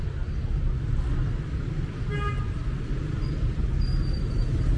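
Steady city street traffic rumble, with one short vehicle horn toot a little over two seconds in.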